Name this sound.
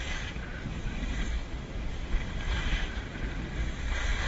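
skis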